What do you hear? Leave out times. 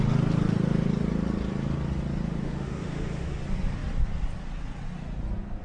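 City street traffic: a motor vehicle's engine passes along the road.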